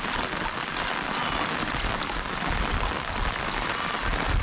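Steady, heavy rain falling, a dense even patter of drops, with a low rumble rising briefly near the end.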